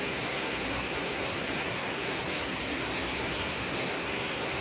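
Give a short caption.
A steady, even hiss with no distinct events, like rain or running water.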